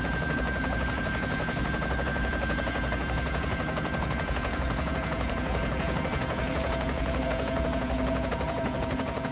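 Loud heavy machinery running steadily, with a fast, even rattle over a deep rumble and a thin steady whine on top.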